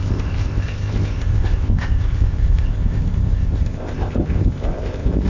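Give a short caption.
Strong headwind buffeting the microphone of a recumbent trike on the move: a loud, steady rumble with many small clicks through it.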